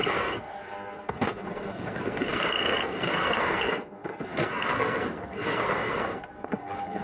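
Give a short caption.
Drill press spinning an adjustable circle cutter that scrapes a round hole into a fibreboard panel, a rough, grinding cutting noise.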